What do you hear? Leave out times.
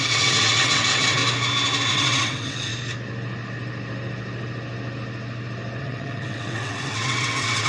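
Bandsaw running steadily, its blade cutting a wooden carving blank in two stretches.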